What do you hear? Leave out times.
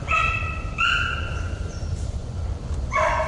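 A pack of deer hounds in full cry on a deer's trail, with many short barks and bays overlapping from several dogs.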